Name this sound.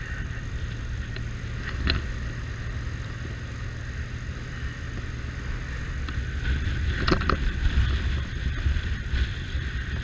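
motorcycle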